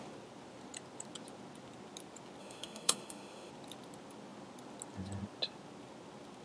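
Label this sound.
computer keyboard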